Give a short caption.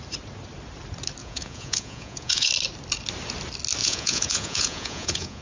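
Snap-off utility knife blade scraping and shaving into a glitter-coated bar of soap: a run of scraping, crackling cuts in irregular bursts with short pauses between.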